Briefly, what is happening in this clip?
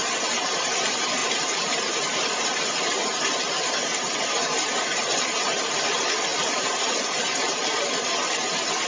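Heavy rain falling steadily on a zinc (corrugated metal) roof, a dense, even patter that neither builds nor eases.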